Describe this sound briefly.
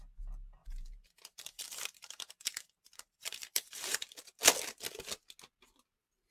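Foil wrapper of a Contenders Draft Picks trading-card pack being torn open and crinkled.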